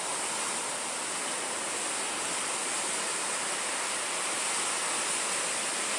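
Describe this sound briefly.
Steady, unbroken rush of heavy storm-driven ocean surf.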